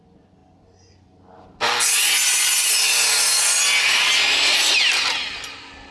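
Electric miter saw starts about two seconds in and cuts through a 2x4 brace piece, loud and steady for about three seconds, then the blade winds down with a falling whine near the end.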